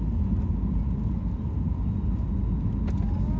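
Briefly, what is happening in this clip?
Steady low rumble inside the cabin of a Boeing 737-800 on final approach with flaps extended: its engines and the rushing air, heard from a window seat over the wing.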